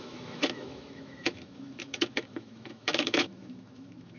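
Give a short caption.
Metal hand drill parts clinking and knocking against each other and the plastic sheet as paint stripper is brushed onto them.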